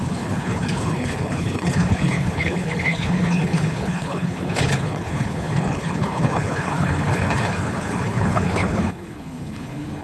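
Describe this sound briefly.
Miniature ride-on train running along its backyard track.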